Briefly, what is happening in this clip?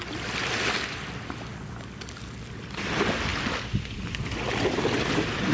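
Thick sirloin steak sizzling on a wire grill over charcoal, a steady hiss that swells and fades.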